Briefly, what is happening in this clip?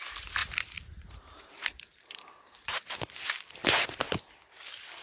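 Footsteps crunching and rustling through dry grass and brush, in irregular steps with stems brushing and snapping, and a few spells of low rumble in between.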